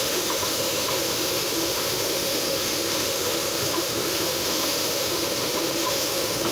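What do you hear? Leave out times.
Diced beef sirloin frying in a pan.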